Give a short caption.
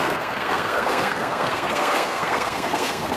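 Steady running noise of a JR 415-series electric multiple unit heard from inside the passenger car, with occasional sharp clicks from the wheels and track.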